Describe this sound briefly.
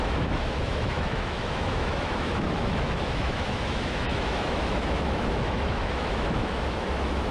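The churning wake of a large cruise ship, a steady rush of foaming water, mixed with wind buffeting the microphone as a low rumble.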